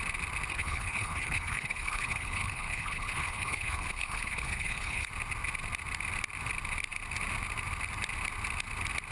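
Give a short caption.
Steady rush of wind over a camera mounted on the outside of a moving car low beside the wheel, mixed with tyre and road noise.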